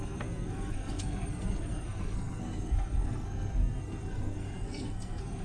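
Airbus A330 cabin noise: the steady low rumble of the jet's engines at idle as the airliner moves slowly on the ground, with a faint high whine.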